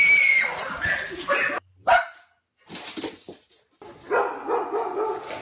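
A dog barking, with a couple of short breaks.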